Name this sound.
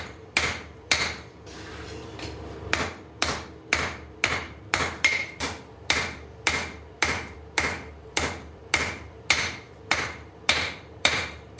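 hammer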